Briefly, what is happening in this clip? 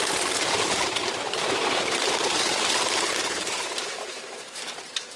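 Budgerigars flapping their wings in a flurry.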